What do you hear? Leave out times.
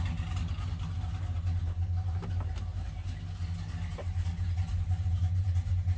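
1967 Plymouth Belvedere GTX's 440 Super Commando big-block V8 idling steadily through its exhaust.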